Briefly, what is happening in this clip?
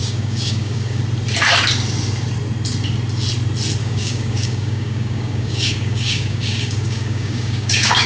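Mühle R89 safety razor scraping through lathered stubble in short strokes: quick runs of crisp scratches.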